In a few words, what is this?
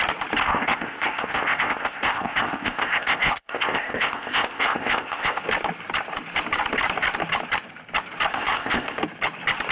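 camera cable reel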